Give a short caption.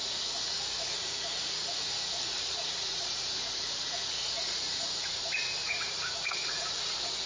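Steady insect chorus, a high even hiss, with a faint low note pulsing at an even pace. Three brief clusters of short chirps stand out above it.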